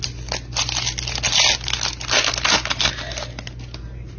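Foil wrapper of a Panini Flux basketball card pack being torn open and crinkled by hand: a quick string of crackling rips and crumples that dies down after about three seconds.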